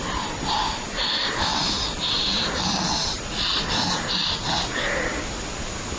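A baby's breathy, excited laughter: a run of short huffing breaths that stops about five seconds in.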